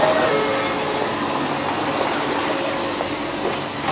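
Electric commuter train slowing to a stop beside the platform: a steady whine dies away about half a second in, leaving an even rolling hiss that slowly eases off.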